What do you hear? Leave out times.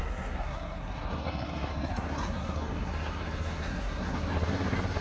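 Honda Africa Twin's parallel-twin engine running steadily as the motorcycle rides along a dirt road.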